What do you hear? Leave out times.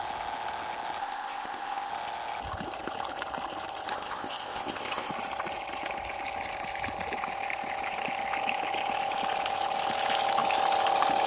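Small high-speed DC motor driving a miniature centrifugal water pump, running with a steady whine, mixed with the hiss and splash of the pumped water jet.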